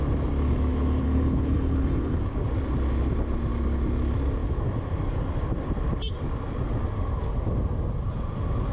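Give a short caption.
Motorcycle engine running steadily while the bike is ridden along a hill road, its note wavering slightly, under a steady rush of wind and road noise.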